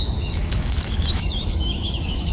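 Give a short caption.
Small birds chirping over a steady low outdoor background noise.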